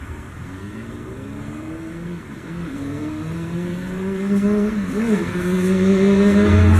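A motor vehicle's engine revving up, its pitch climbing slowly and growing louder, with brief wavering dips.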